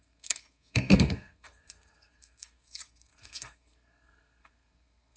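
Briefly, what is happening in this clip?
Hands working with scrapbooking supplies on a tabletop, such as adhesive foam pieces.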